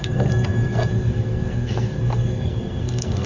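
A magnet is being handled against a toroid transformer core, giving a few faint clicks and taps. Under them runs a steady low electrical hum with a faint high whine from the bench setup.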